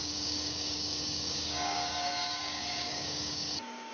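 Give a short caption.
Hammer sliding table saw running steadily, its blade cutting into a hardwood block pushed across it on a plywood jig.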